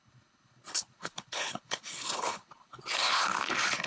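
A page of a picture book being turned: soft paper rustling with a few light clicks, growing louder near the end.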